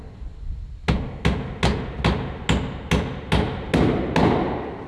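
Hammer blows, about nine sharp strikes at a steady two to three a second, starting about a second in; the last few are loudest and ring on briefly.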